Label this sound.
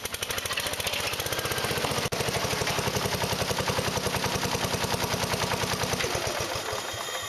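tractor engine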